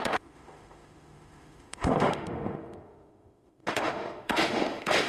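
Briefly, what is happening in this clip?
Skyshot firework rockets firing from a homemade multi-barrel launcher: about ten sharp cracks, each trailed by a fading hiss.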